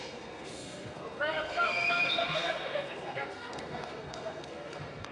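A loud, drawn-out yell about one and a half seconds in, over the murmur of a crowd echoing in a large hall, with a few sharp knocks scattered through.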